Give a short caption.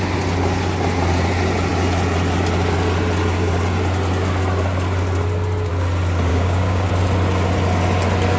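Heavy diesel earthmoving machinery running steadily, a deep continuous engine hum with no breaks.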